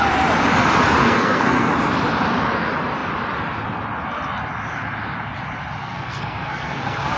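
Highway traffic going by. A car passes close at the start with a rush of tyre and wind noise that fades away, and another vehicle approaches and passes near the end.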